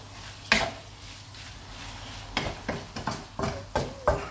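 Wooden spatula stirring and scraping a thick, nearly finished chilli-peanut paste around a non-stick frying pan: one stroke about a second in, a short lull, then a quick run of strokes about three a second.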